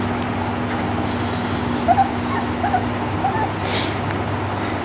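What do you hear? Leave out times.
Labrador puppies whimpering.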